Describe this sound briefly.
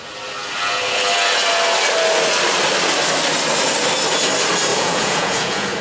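Jet noise from a Boeing 737-900ER's turbofan engines at take-off power as the airliner climbs out past the listener.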